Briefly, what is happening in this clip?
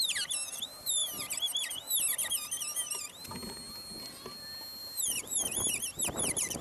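Dremel rotary tool with a cutoff wheel running at a high whine. The pitch dips and wavers again and again as the wheel bites into the mower housing, with a squeal while cutting.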